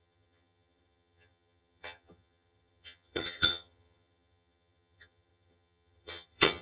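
Scattered clinks and knocks of kitchen utensils against pans and dishes. The loudest is a pair of ringing clinks about halfway through.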